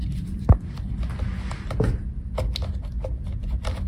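Light clicks and scratches of fingertips working the thin speaker wire and small plastic parts inside an opened ThinkPad laptop, with one dull knock a little under a second in.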